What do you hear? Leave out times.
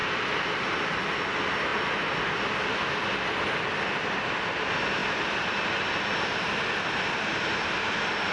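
Boeing 737-800's CFM56-7B turbofan engines running at taxi power: a steady jet roar with a hissing whine.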